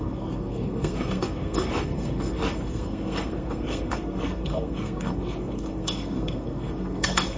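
A person chewing a mouthful of puffed cereal with marshmallows in milk: a steady run of faint crunches. Near the end, a couple of louder clicks as the spoon knocks against the bowl.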